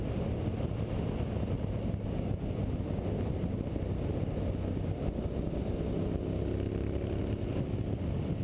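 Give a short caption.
Honda Varadero 1000's carbureted V-twin engine running steadily as the motorcycle rides along, mixed with rushing wind noise.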